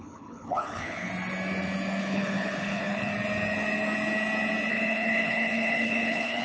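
Electric hand mixer switched on with a click about half a second in, then its motor running steadily with the beaters spinning in the air, the whine creeping slowly up in pitch.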